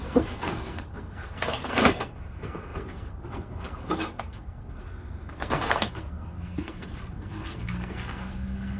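Rummaging through old books and papers in a wooden crate: a few short rustles and knocks of items being handled and pulled out, spaced a second or two apart.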